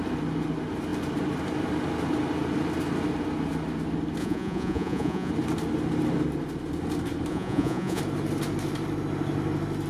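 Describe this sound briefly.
Double-decker bus engine and running gear heard from inside the passenger saloon while driving, the engine note stepping up and down as the bus accelerates and changes gear. Road noise and small interior rattles run underneath, with a faint steady high whine.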